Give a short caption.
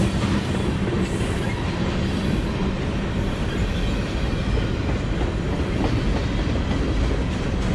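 Freight cars of a CSX manifest train rolling past, with a steady rumble and wheels clicking over the rail joints.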